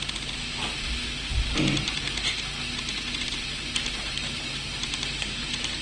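Steady background hiss with a low hum, a few faint clicks and a brief muffled sound about one and a half seconds in.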